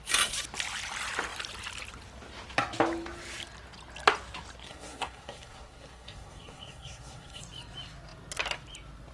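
Water splashing and sloshing in a steel basin as whole plucked chickens are rinsed by hand, loudest in the first second or so, with a few sharp knocks of the birds against the metal. A run of faint, quick high chirps in the second half.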